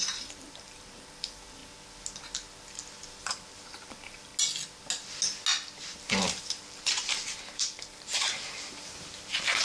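Metal fork clinking and scraping against a ceramic plate while food is eaten from it. The clicks are sparse at first and then come in a quick cluster about halfway through, the sharpest a little past the middle.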